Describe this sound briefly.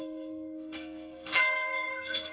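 A single church bell tolling.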